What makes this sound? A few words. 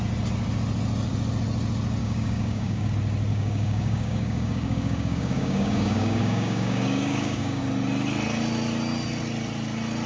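truck engine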